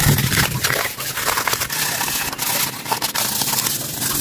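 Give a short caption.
Hand sanding a motorcycle wheel's metal hub and spokes with fine 1200-grit sandpaper: irregular scratchy rubbing with many short scrapes. The sanding scuffs the slick stock finish so the primer will stick.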